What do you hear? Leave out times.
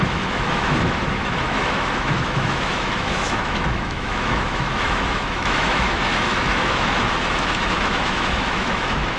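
Heavy thunderstorm rain drumming on a car's roof and windshield, heard from inside the cabin as a dense steady patter.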